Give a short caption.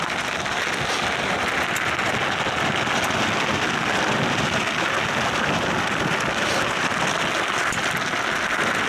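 Cannondale mountain bike's tyres rolling over a dry dirt single-track: a steady hiss, with a few sharp knocks from bumps.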